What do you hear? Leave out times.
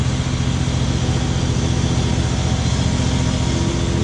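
Manitex 50128 boom truck's diesel engine running steadily, heard from inside the crane cab, while the crane swings a load.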